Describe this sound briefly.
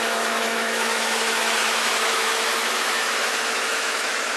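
Steady engine drone of ships and tugboats across the water: a hum of several steady tones over a hiss.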